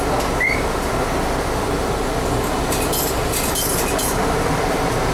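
Randen (Keifuku Electric Railroad) tram running along the line: a steady rumble with two short, rising high squeaks near the start and a quick cluster of clicks about three to four seconds in.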